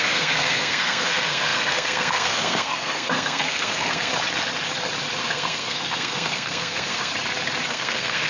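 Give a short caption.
Whole tilapia deep-frying in hot oil in a wok.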